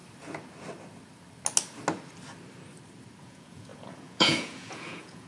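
A few faint computer mouse clicks about one and a half seconds in, then a single short cough about four seconds in, over low room hiss.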